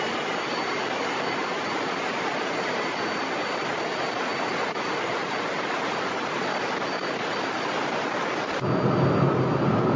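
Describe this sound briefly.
GE LM2500 gas turbine running steadily: a loud rushing roar with thin, steady high-pitched compressor whines.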